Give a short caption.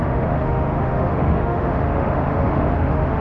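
Steady road and engine noise of a car being driven.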